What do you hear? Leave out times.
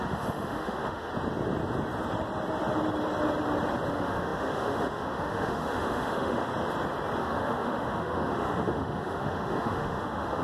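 Freight train of tank cars rolling past, a steady rumble of wheels on the rails.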